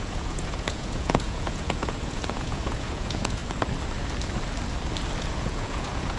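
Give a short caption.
Steady rain falling on the ground, an even hiss with scattered sharper taps of heavier drops here and there.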